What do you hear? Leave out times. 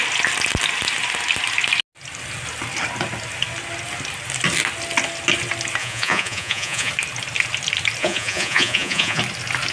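Tofu cubes hitting hot oil in a wok.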